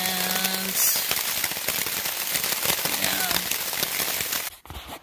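Heavy rain pattering on a tent, a dense, fast spatter of drops. It stops abruptly near the end.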